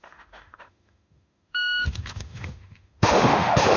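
Shot timer beep, then after a pause of about a second and a half for the draw from the holster, a .40 caliber pistol fires rapid shots that ring and echo. The shots are the loudest part, the first of a timed five-shot string.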